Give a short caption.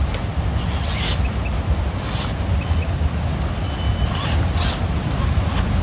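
Small electric Axial SCX24 Deadbolt RC rock crawler climbing over rock: many short, irregular bursts of high motor and gear whine as the throttle is worked, with tyres scrabbling on stone. A steady low rumble runs underneath.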